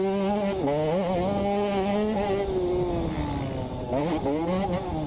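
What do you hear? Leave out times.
A 2011 KTM 150 XC's two-stroke engine under riding load.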